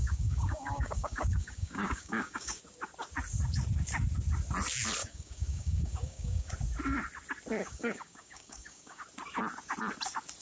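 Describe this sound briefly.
Chickens clucking now and then, short scattered calls, with stretches of low rumble on the microphone.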